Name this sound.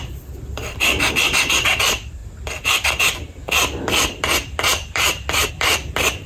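file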